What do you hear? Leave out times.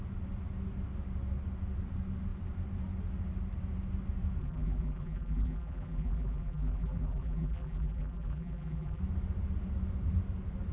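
Passenger train running on the track, heard from inside the carriage: a steady low rumble.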